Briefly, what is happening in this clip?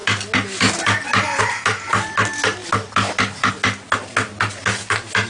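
Wooden mallet tapping a chisel into the wooden shell of a djembe to carve a symbol.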